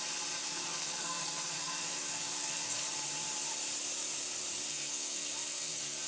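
Small CNC mill thread-milling the inside of a brass ring: a steady hiss with a faint high tone under it.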